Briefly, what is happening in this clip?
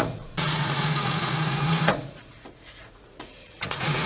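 MIG welding arc from a WIA Weldmatic Fabricator welder at about 166 amps, crackling and buzzing steadily.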